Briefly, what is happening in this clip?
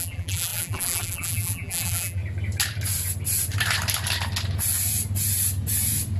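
Repeated short hissing bursts of spray paint over a steady low hum, with chickens clucking in the background.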